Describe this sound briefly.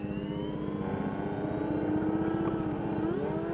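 Model RC helicopter spooling up.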